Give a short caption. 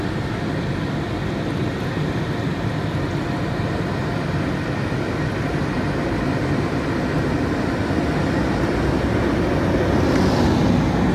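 Air dryer blowers of a WashWorld RAZOR touch-free car wash running with a steady rushing noise that grows gradually louder.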